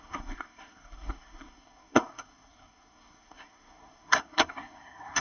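A handful of light, sharp clicks and taps at irregular intervals against a quiet background, with a pair a little after four seconds in.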